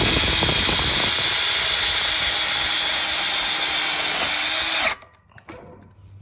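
Power drill driving a self-drilling screw through the steel tubing of a carport frame seam, running steadily and then stopping about five seconds in.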